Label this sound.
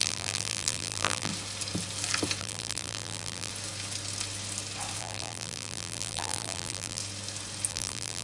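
frying food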